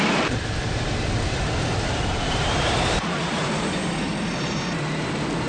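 Aero L-39 Albatros jet at takeoff power: a loud, steady jet engine sound with heavy low rumble during the takeoff roll and lift-off. The sound changes abruptly twice along the way. Near the end it gives way to a jet passing by, its pitch sweeping downward.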